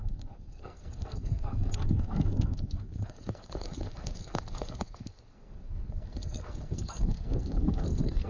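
A dog on the move, heard from a camera strapped to its harness: its paws striking the ground and the mount jolting with each stride make an irregular patter of thuds and knocks.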